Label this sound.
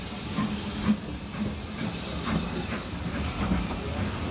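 steam train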